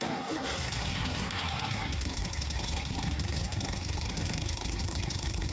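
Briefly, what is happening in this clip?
A VW 1200cc 40 hp air-cooled flat-four engine running and being revved, its pitch rising and falling several times, with a knock that the owner says definitely sounds like a rod knock.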